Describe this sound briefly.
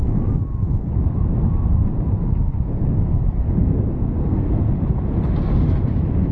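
Steady low rumble of wind on the microphone with the road noise of a car driving slowly along a concrete lane.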